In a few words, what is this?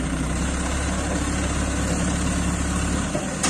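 crane engine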